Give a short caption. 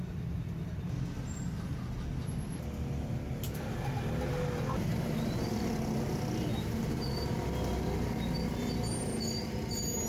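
Steady low rumble throughout.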